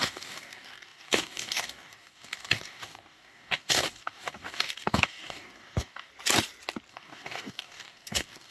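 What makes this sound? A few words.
footsteps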